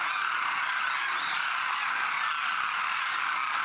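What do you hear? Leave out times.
A huge flock of demoiselle cranes calling all at once: a loud, steady din of many overlapping calls that blend into one continuous chorus.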